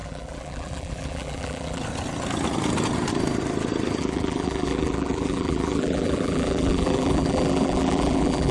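Model airplane's O.S. Max .75 two-stroke glow engine idling as the plane taxis in, growing louder about two seconds in as it comes close.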